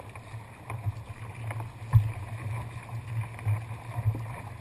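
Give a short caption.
Sea kayak paddling: paddle blades dipping and water splashing and slapping against the hull.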